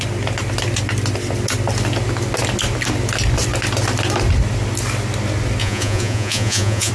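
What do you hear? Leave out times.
Hard plastic toy-robot parts and remote controllers being handled and fitted together: a scatter of sharp clicks and clacks.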